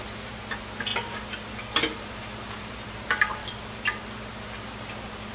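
Whey dripping from the cheesecloth-wrapped curds into the pan below: a few faint, irregular drips and ticks, the clearest about two seconds in, over a steady low hum.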